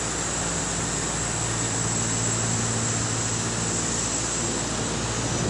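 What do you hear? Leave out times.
Mitsubishi Heavy Industries VRF air-conditioning outdoor units running.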